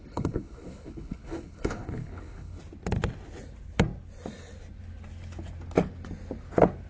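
Plastic lid being pressed onto a Tommee Tippee sippy cup, which is handled on a wooden plank: scattered clicks and knocks. The loudest sharp knocks come at about three, four and six and a half seconds in.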